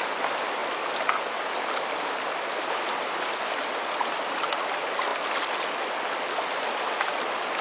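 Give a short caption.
Fast river running over rocks: a steady rush of flowing water, with a few short sharp clicks or knocks.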